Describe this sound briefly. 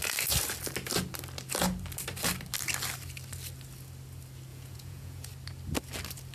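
Slime being stretched, folded and pressed by hand, giving sticky crackling pops and clicks in two busy bursts.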